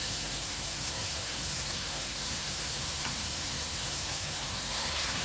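Hot oil sizzling steadily with chopped ginger and garlic frying in a wok. About four and a half seconds in, the sizzle grows a little louder with a small click as sliced chicken goes into the oil.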